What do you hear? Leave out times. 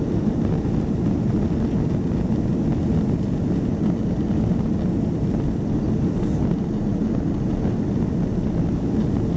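Steady low rumble of a jet airliner's engines at low, even power, heard from inside the passenger cabin while the plane is on the ground before the takeoff roll.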